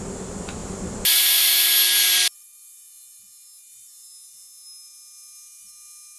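Ryobi MTR-42 trim router running and routing a groove in plywood. A steady lower hum gives way about half a second in to a loud high-pitched whine, which cuts off abruptly after just over a second to a much fainter steady whine.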